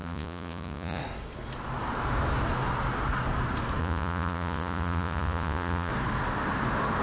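Road traffic noise: a steady low motor hum under a rush of road noise that swells about one and a half seconds in and holds.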